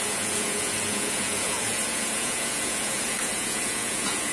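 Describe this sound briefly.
Stepper motor driving a multichannel DG peristaltic pump head, running steadily: a constant hum with a faint high whine.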